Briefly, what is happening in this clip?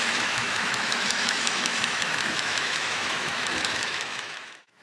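Model freight train running past close by.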